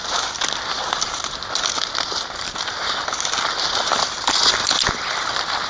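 Dry weed stalks crackling and rustling as someone walks through dead tall weeds, brushing and snapping the stems, with a few sharper snaps about four and a half seconds in.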